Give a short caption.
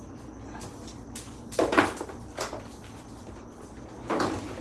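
Kitchen handling noises: several short knocks and clatters in a few bunches, like cookware or cabinet doors being moved about at the counter. A faint high steady whine sits underneath.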